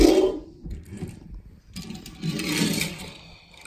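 Die-cast metal Thomas & Friends toy engines being pushed and rolled across a glass tabletop, their small wheels rattling. There are two stretches of it: a louder one at the start and another about two seconds in.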